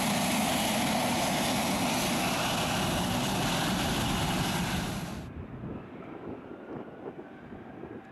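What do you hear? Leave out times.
Dassault Falcon 7X business jet taxiing close by, its three Pratt & Whitney Canada PW307 turbofans whining at idle; the whine slides down in pitch as the jet goes past.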